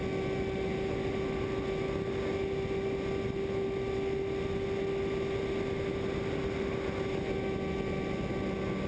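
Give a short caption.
Great Planes Edge 540 RC model airplane's motor and propeller running steadily at an even pitch, heard from a camera mounted on the plane, with wind rushing over the microphone.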